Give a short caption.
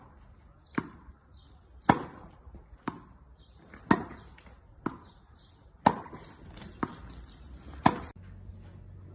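A tennis ball struck back and forth with rackets in a steady rally.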